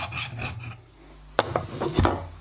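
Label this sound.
metal file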